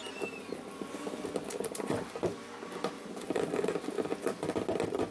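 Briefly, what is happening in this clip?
Small screws being set and driven by hand with a screwdriver into a cordless drill's plastic housing: an uneven run of small clicks, taps and scrapes of metal on plastic.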